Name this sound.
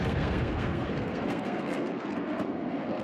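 fighter jet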